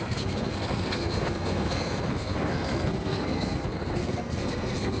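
Arctic Cat Wildcat 1000 side-by-side with its 951 cc V-twin, driven hard on a rough dirt trail and heard from inside the cab: steady engine noise mixed with wind noise and many small knocks.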